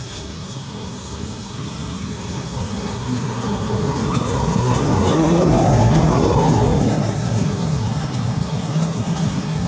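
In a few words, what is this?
vehicle engine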